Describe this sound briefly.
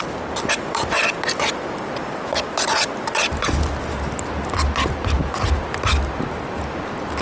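Metal spoon clinking and scraping against a metal canteen cup while stirring oats in just-boiled water.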